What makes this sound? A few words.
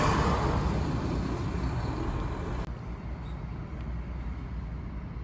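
vehicle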